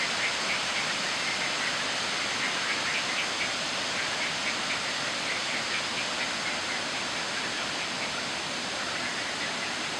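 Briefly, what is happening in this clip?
Steady rushing of waterfalls and streams cascading over karst rock.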